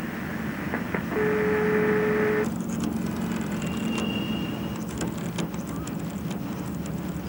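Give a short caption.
Steady street traffic noise.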